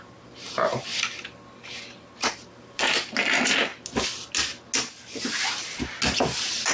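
Playing cards slid out and dealt onto a felt blackjack table, then a run of sharp clicks as casino chips are handled in the chip tray.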